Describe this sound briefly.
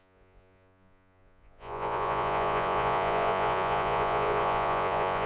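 Serger (overlocker) running steadily while stitching a knit side seam.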